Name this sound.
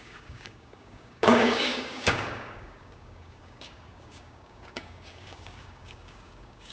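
metal shear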